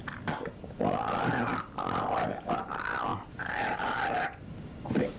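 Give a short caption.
Growling, grunting vocal sounds in about four drawn-out bouts with short gaps between them.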